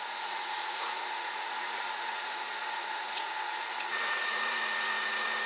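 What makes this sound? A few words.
coffee machine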